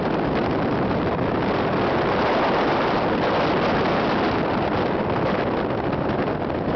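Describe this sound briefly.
Loud, steady rush of wind buffeting the microphone with road and engine noise from a moving vehicle, with no distinct engine note.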